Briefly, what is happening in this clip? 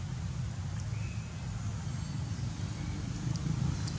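Steady low rumble of background noise.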